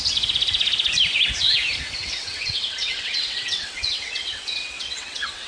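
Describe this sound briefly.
A songbird singing in three bouts of fast trilled notes that step down in pitch.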